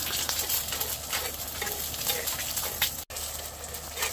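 An egg frying in oil on a round black griddle pan: a steady sizzle with many crackling pops. The sound cuts out for an instant about three seconds in.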